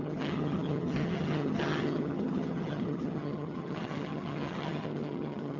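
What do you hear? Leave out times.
2016 Gillig Advantage transit bus's Cummins ISL9 diesel engine and Allison transmission running while the bus drives, with rattles and knocks from the body.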